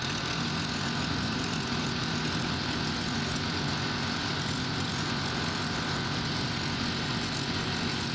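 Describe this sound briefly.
A piston engine idling steadily, a constant low hum with a steady stack of tones.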